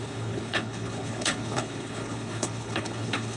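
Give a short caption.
Scissors snipping through fabric, about eight short sharp cuts at uneven intervals as a shirt collar's point is trimmed, over a steady low hum.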